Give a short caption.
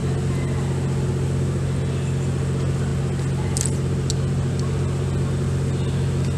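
Steady, unchanging low mechanical hum, with a faint murmur of voices and a couple of small clicks.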